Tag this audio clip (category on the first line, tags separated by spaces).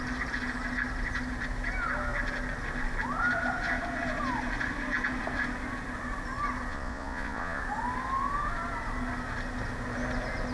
Soundscapes > Nature
alice-holt-forest weather-data natural-soundscape artistic-intervention modified-soundscape Dendrophone data-to-sound soundscape raspberry-pi sound-installation nature field-recording phenological-recording